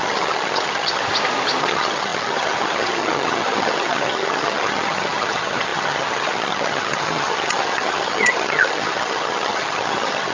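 Shallow river running steadily over stones. A few sharp clicks and a brief falling chirp sound about seven and a half to eight and a half seconds in.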